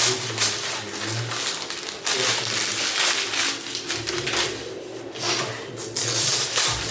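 Irregular rustling and crinkling of gift wrap, tissue and paper gift bags as presents are handled and moved.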